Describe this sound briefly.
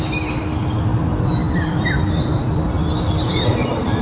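Marsh ambience.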